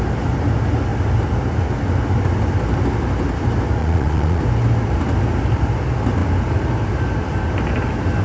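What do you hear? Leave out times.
Low steady rumble inside the rear car of an Amtrak Superliner train as it slows almost to a stop.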